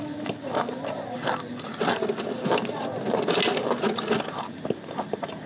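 Hard, dry clay lumps being chewed, giving a string of sharp crunches. The loudest comes a little past halfway.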